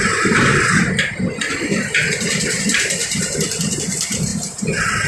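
Automatic chain-link fence machine running with a steady rhythmic mechanical beat. The wire mesh gives metallic rattles as it is wound onto the roll, loudest about half a second in and again near the end.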